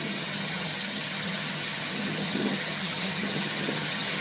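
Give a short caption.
Isuzu-chassis street sweeper running with its side gutter broom turning: a steady engine hum with a broad hiss over it.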